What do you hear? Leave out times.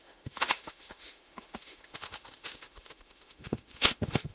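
Thin plastic vapour-barrier sheeting crinkling and rustling as it is handled and pressed into place, with a dozen or so sharp, irregular snaps and clicks scattered through. A faint steady hum sits underneath.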